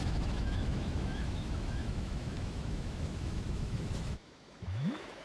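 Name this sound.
waterfall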